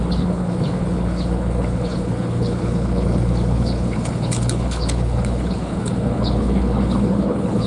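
Cat crunching dry kibble: a scattering of small crisp clicks, thickest about halfway through, over a steady low rumble.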